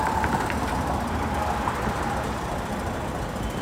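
City street traffic: a steady rumble of passing vehicles, with a few short ticks less than a second in.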